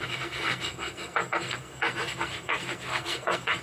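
Someone writing: short scratchy strokes of a writing tip on a surface. The strokes come irregularly, about half a dozen of them, starting a little over a second in.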